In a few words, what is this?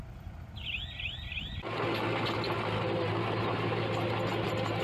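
heavy machinery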